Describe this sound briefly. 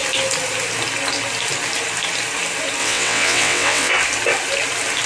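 Batter-coated chicken pieces deep-frying in hot oil in an iron kadai: a steady sizzle with fine crackling, from pieces just slid into the oil.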